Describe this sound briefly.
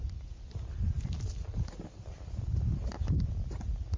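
Wind buffeting the microphone in swelling gusts, with scattered knocks and scrapes of hands and boots on rock during a climbing scramble.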